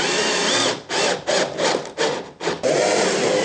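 Cordless drill-driver driving a screw into a white-coated board and boring into it, its motor whine rising and falling. It runs steadily for about a second, then in a string of short bursts, then steadily again.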